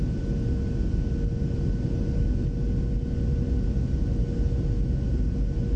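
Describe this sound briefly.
Cabin noise of a Boeing 737-700 on approach, heard from a window seat over the wing: a loud, steady rumble of airflow and the CFM56-7B turbofan engines, with a steady low hum and a thin high whine over it.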